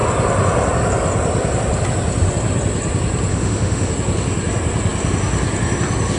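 Steady rumble of distant jet aircraft engines, slowly fading.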